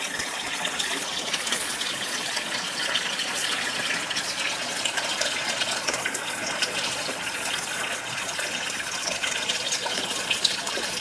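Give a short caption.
Steady splashing of a stream of water falling from the pond filter's outlet into the surface of a turtle pond.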